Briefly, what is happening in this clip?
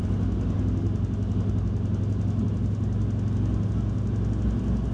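Steady low rumble inside a moving Stadler GTW diesel light rail car: the underfloor diesel engine and the wheels on the rails.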